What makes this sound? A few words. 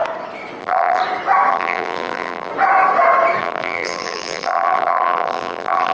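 dog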